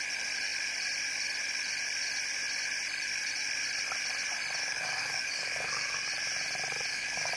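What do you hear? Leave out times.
Steady high-pitched night chorus of calling frogs and insects.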